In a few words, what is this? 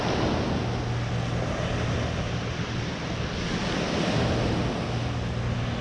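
ocean surf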